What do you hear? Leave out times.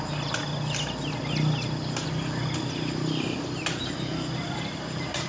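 Short high bird chirps, several sliding downward, come scattered through over a faint steady insect drone. A handful of sharp clicks stand out as the loudest moments.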